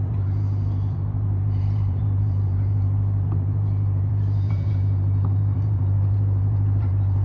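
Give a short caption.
A steady low mechanical hum, like a running engine or machinery, holding one pitch throughout, with faint scattered clicks above it.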